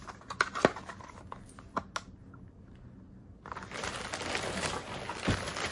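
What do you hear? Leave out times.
Handling sounds.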